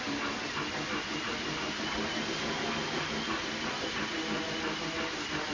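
Slat mill running steadily, its slatted belt rumbling and clattering under a dog's running feet.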